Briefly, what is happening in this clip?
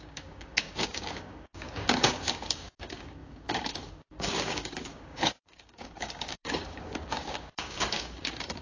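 Plastic snack and cereal packets crinkling and tapping as they are handled and set into clear plastic bins and onto a plastic turntable: irregular clicks and rustles in short bursts, broken by sudden gaps.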